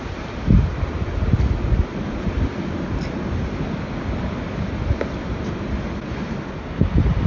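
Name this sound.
wind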